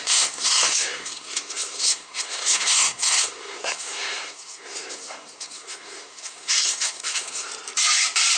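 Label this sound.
sandpaper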